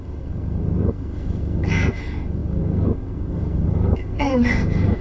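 A woozy woman's breathy gasps and a drawn-out moan, about two and four and a half seconds in. Under them runs a low, throbbing pulse about once a second that grows steadily louder.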